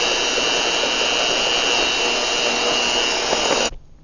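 Electric hand mixer running steadily with a constant high whine, its beaters whisking eggs, sugar and cornstarch in a stainless steel bowl. It cuts off abruptly near the end.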